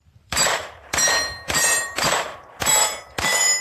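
Six handgun shots in a steady string about half a second apart, each one ringing a steel target as the bullet hits.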